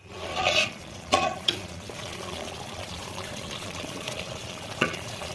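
Chicken yakhni curry bubbling in an aluminium pot on full flame while a spoon stirs through it, with a few short knocks of the spoon against the pot.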